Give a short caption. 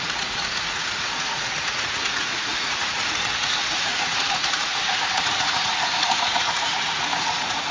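Model freight cars rolling past on their track.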